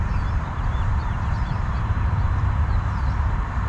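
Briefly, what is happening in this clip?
Wind buffeting the microphone in a steady low rumble, with faint short bird chirps scattered through it.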